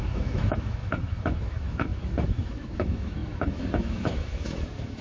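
Cleaver chopping meat on a block: a run of about nine sharp chops, roughly two a second, starting under a second in and stopping after about four seconds, over a low background rumble.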